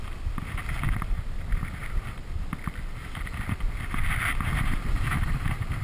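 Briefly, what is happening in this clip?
Skis hissing and scraping through snow while skiing downhill, mixed with wind rushing over the microphone.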